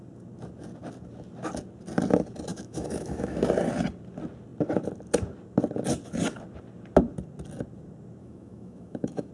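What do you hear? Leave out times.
Cardboard shipping box being cut open with a knife: the blade scrapes and slices through packing tape and cardboard, with irregular sharp knocks and spells of tearing as the box is handled.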